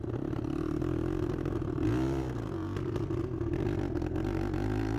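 Harley-Davidson Sportster's V-twin engine running under way. About two seconds in the revs rise and fall once, then the engine pulls steadily.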